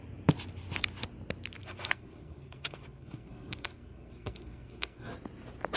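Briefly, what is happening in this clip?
Emerson Designer 42-inch ceiling fan from the early-to-mid 1980s running with a steady low motor hum. Irregular sharp clicks and taps sound over it.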